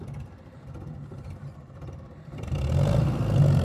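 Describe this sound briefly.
Belarus tractor's diesel engine working hard under heavy load as it drags a full sugarcane trolley through sand.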